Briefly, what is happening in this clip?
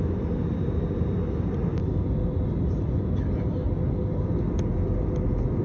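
Jet airliner cabin noise by the wing engine: a steady, deep rumble of engines and airflow with a constant hum, and a couple of faint clicks.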